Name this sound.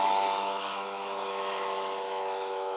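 model airplane engine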